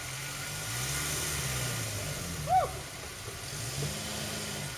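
Open safari jeep's engine running and revving up and down as it moves along a dirt track. About two and a half seconds in, a single short, loud cry falls sharply in pitch over the engine.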